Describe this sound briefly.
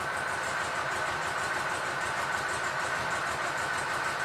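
Honda VTX 1800R's 1,800 cc V-twin engine idling steadily.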